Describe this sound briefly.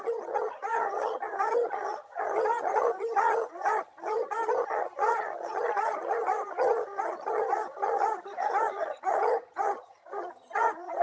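A pack of bear hounds baying together at a treed black bear, many overlapping barks and bawls without a break.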